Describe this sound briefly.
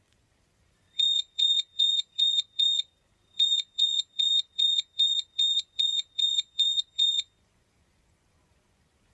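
Power inverter's built-in alarm beeping.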